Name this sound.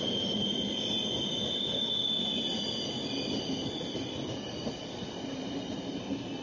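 passenger train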